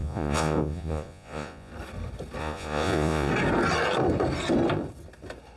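Trailer loading ramps being pulled out and set in place, scraping and rubbing against the trailer with a few sharp knocks.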